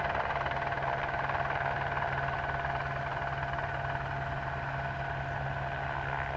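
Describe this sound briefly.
Aircraft propulsion running with a steady low hum and a high whine.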